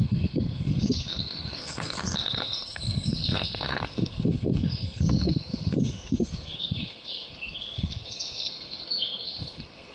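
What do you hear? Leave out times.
Small birds chirping and singing throughout.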